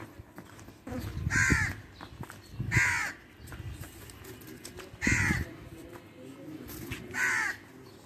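A crow cawing four times, one short call every couple of seconds, over a low rumble.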